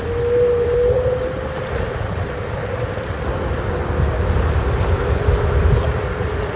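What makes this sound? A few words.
electric scooter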